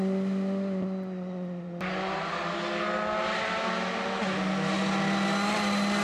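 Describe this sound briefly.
Rally cars being driven hard past the roadside, engines revving up and dropping back again and again in steps through gear changes.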